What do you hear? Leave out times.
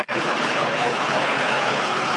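A pack of BriSCA F1 stock cars racing on the oval, their V8 engines running hard together in a dense, continuous noise, with engine notes repeatedly rising and falling as the cars accelerate out of the bends.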